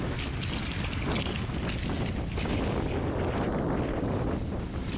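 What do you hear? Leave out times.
Wind rumbling on the microphone, with scattered clicks and scrapes of oyster clusters knocking against a wire mesh cage as they are handled.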